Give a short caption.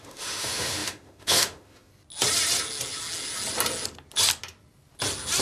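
Milwaukee M12 Fuel cordless impact driver backing sheet-metal screws out of a dryer's front frame.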